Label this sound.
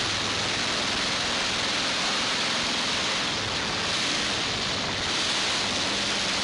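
radial engine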